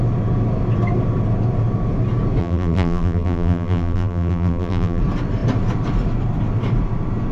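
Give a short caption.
Farm vehicle engine running steadily while driving across a rough field, with scattered clanks and rattles over the bumps.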